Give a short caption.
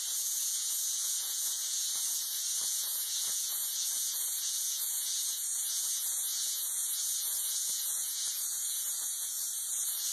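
McCulloch MC1275 steam cleaner jetting steam through a small brush nozzle onto floor tile.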